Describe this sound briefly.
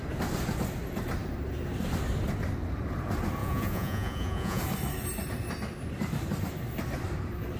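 Double-stack intermodal freight cars rolling past close by.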